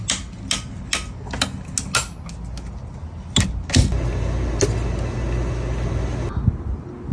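Sharp plastic clicks and clacks of a youth BB gun's action being worked and cocked, about a dozen irregular clicks over the first four seconds, then a faint steady hiss.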